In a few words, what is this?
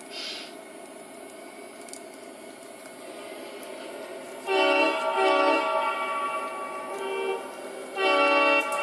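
model train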